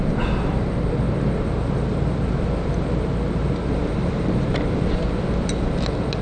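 Steady low outdoor background rumble of the kind traffic makes, with a few short sharp clicks in the last couple of seconds.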